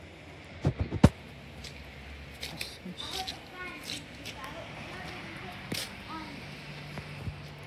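A few sharp knocks on a handheld iPad's microphone about half a second in, the loudest a moment later, then scattered softer clicks and faint voices: handling noise as the tablet is carried.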